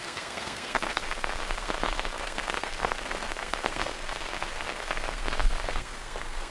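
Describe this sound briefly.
Rain pattering on a tent canopy.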